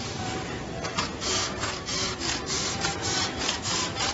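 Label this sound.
scissors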